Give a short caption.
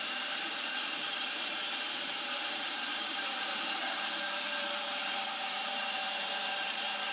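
ASL T8-650 stone floor grinding and polishing machine running steadily, its electric motor humming with a few held tones as the head spins over a wet, slurry-covered stone floor.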